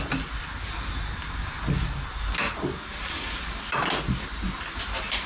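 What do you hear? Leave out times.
Irregular metallic clinks and knocks in short clusters as the cam locks on a D1-8 lathe spindle are loosened to take off a four-jaw chuck, with the chuck turned by hand between them.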